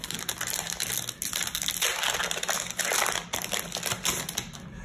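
A Flesh and Blood trading-card booster pack wrapper being torn open and crinkled in the hands: a dense crinkling rustle, loudest about two and three seconds in, that dies away near the end.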